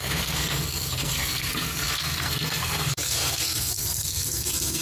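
Water running into a steel bowl and splashing as raw chicken leg pieces are rinsed by hand. There is a brief break about three seconds in.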